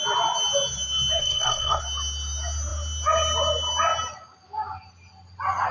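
Hunting dogs barking and yelping in wavering, drawn-out calls, in a few bouts that break off abruptly a little over four seconds in.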